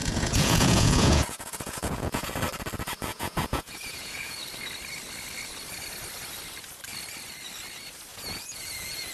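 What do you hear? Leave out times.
MIG welder fully welding a sheet-steel patch, crackling and hissing in a series of runs that stop and start abruptly.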